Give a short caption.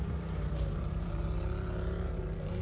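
Side-by-side UTV engine running under load, revving up and easing off so its pitch rises and falls.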